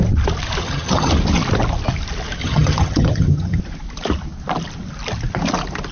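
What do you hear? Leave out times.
Water slapping and lapping against a drifting jetski's hull, with wind on the microphone, while a fish pulls on a bent rod.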